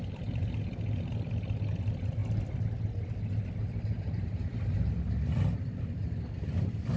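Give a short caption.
Engine of a 1972 Ford F100 pickup running at low speed as the truck drives slowly and pulls into a parking spot.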